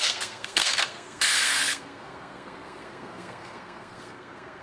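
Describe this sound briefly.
A fully automatic paintball gun, converted to fire AA batteries, shooting a quick irregular string of sharp pops at point-blank range into a quarter-inch plexiglass sheet, which shatters under the hits.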